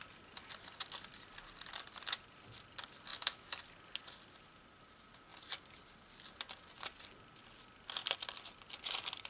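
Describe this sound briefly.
Scissors snipping small triangles out of a sheet of thin iridescent film, with the film crinkling as it is handled.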